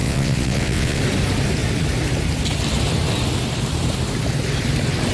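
Small waves washing onto a sandy beach, a steady hiss of surf over a constant low rumble.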